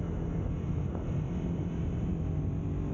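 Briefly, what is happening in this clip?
Sport motorcycle engine running steadily while riding, under wind and road noise.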